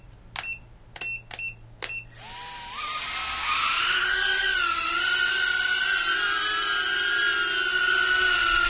Tiny Hawk 2 short flight
Timestamp YMD : 20220130
Recording equipment : Zoom H5 stock capsule mic
Description of the sound : TinyHawk 2 micro quadcopter flying, microphone set at waist level and I'm flying infront of it, more or less hovering.
Recorded indoor.
Hope you enjoy :)
quad, fpv, indoor, micro, drone, micro-quad